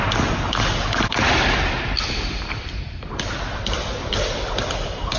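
Jump rope slapping a hardwood gym floor with each swing, about three sharp slaps a second. The slaps stop for about a second and a half a little past the middle, then start again in the same rhythm.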